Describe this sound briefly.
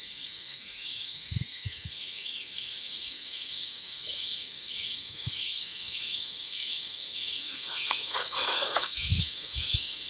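Insects singing.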